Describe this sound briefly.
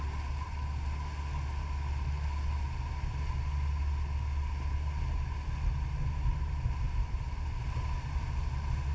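Outboard motor of a towing motorboat running steadily at speed, with a steady low hum and a thin whine, over the rush of the churning wake.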